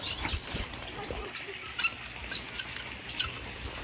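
Birds chirping: a cluster of short, high, arching calls in the first second, then scattered single chirps, over a faint outdoor background.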